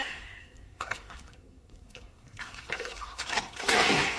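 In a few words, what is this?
bathwater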